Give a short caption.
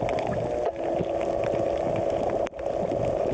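Underwater water noise picked up by a camera in the sea: a steady, muffled rush with some gurgling.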